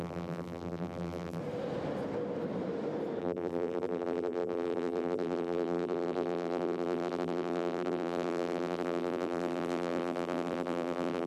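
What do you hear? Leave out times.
Moscow Metro subway train pulling into the station and slowing to a stop.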